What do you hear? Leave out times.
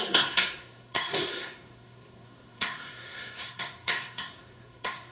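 Clothes hangers clicking and clacking against each other as clothes on them are handled, in irregular bursts of hard little knocks.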